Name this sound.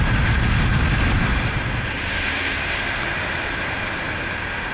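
motorcycle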